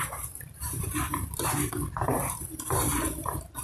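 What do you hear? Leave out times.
A hand squishing and rustling through grated potato mixed with spices and flour in a bowl, in faint, irregular bursts.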